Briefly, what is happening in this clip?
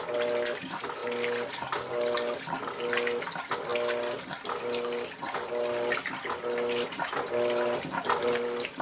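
Electrolux Premium Care LWI13 washing machine agitating a load.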